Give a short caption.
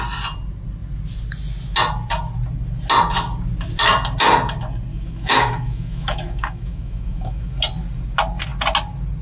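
Irregular sharp metallic clicks and clinks, a dozen or so, from a T-handle box spanner and small metal parts being handled while a new carbon brush assembly is fitted to a generator's alternator. A steady low hum runs underneath.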